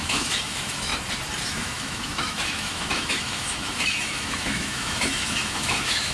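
Passenger coaches of a Pakistan Railways express train rolling past, with a steady low rumble and irregular clicks and clacks from the wheels on the track.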